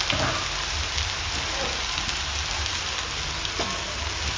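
Minced meat stew with onions and potatoes sizzling in a pan on the stove: a steady frying hiss with faint light crackles.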